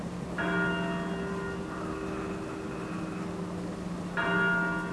Lithuania, Kavarskas, spring, bells, crows
a walk: funeral bells of local church, holy spring and crows
Lietuva, European Union, 14 April 2013